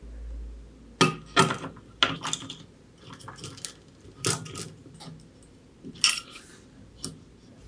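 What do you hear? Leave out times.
Metal parts clinking and tapping as DC motors, the steel mounting plate and the aluminium frame of the sander are handled and fitted together.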